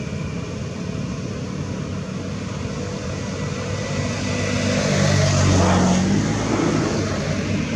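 A motor vehicle's engine passes by, swelling to its loudest about six seconds in and then fading, over a steady outdoor background hum.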